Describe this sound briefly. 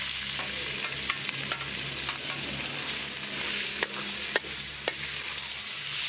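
Sliced pig liver hitting a hot oiled steel wok and sizzling.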